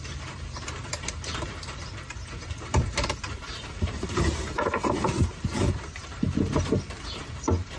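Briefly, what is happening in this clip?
Irregular knocks, clacks and short rattles of a 3/8-inch plywood table with aluminium edging being handled and fitted onto its hinges, which are held by cotter pins.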